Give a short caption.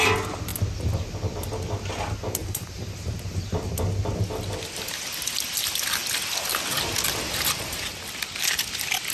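Water poured from a metal jug over lettuce leaves as they are rinsed by hand, trickling and splashing onto stone paving, with many small splashes.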